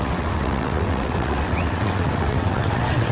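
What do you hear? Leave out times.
Road traffic on a busy street: cars driving past, heard as a steady engine and tyre rumble.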